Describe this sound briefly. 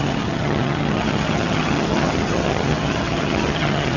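Shvetsov ASh-82T fourteen-cylinder twin-row radial aircraft engine of an Ilyushin Il-14T running steadily on a ground run, its propeller turning; loud throughout.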